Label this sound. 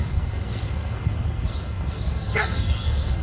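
bird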